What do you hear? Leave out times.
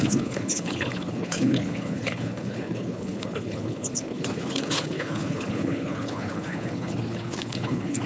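Chickens clucking in the background.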